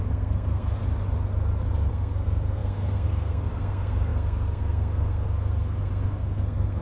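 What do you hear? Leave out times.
Steady low engine rumble with an even rushing hiss over it, with no break or change in pace.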